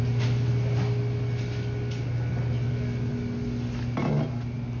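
A steady low hum, with a few faint ticks and one brief clatter of a hard object knocking about four seconds in.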